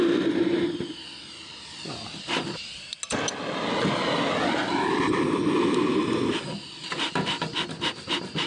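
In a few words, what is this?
gas torch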